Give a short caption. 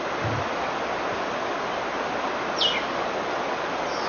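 Outdoor forest ambience: a steady rushing background noise.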